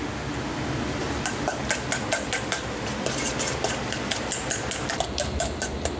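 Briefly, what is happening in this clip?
A metal fork clinking and scraping against a stainless-steel bowl as cooked rice is mixed with egg for egg fried rice.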